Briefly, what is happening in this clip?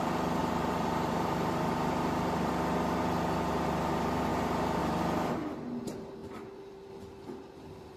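Richpeace four-head CNC sewing machine running at stitching speed with a steady mechanical whirr.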